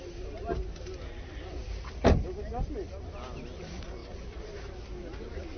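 Chevrolet Cobalt's car door shut with a single loud thump about two seconds in, over a murmur of voices.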